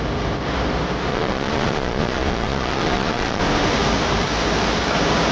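Steady rushing noise with no distinct events, growing slightly louder toward the end.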